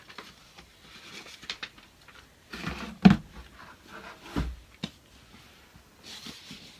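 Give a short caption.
Cardboard boxes being handled: rustling, scraping and light taps of cardboard.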